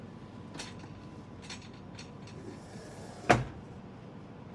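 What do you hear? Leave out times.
Passenger train running with a steady rumble.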